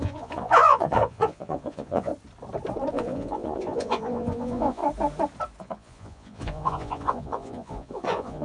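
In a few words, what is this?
chicken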